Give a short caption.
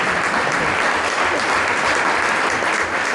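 Audience applauding, many hands clapping at once, keeping up a steady level throughout.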